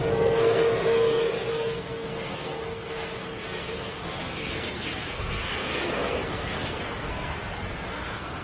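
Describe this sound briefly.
Boeing 787-8 airliner's jet engines during landing: a loud, deep rumble carrying whining tones that slowly fall in pitch.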